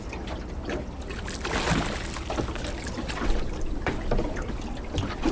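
Water slapping and splashing against the side of a small boat, with irregular sharp knocks and a steady low rumble of wind on the microphone. The splashing gets louder and choppier from about three seconds in.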